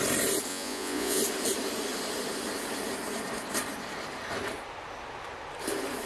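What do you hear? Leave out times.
Water from a garden hose nozzle running into a plastic 2-litre pump sprayer bottle as it fills.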